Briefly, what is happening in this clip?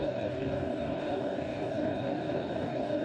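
Electric blower fan of a diesel-fired burner on a drum-built metal-casting furnace, running steadily with a rush of air and a faint high whine. The furnace is heating up, the diesel vaporizing and smoking before it flashes into flame.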